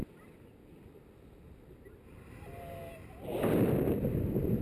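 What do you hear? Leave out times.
Wind rushing over the camera's microphone in flight under a paraglider, a low steady rumble.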